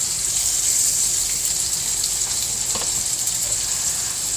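Thin-cut chicken breasts frying in oil in a skillet: a steady, high sizzling hiss with fine crackles.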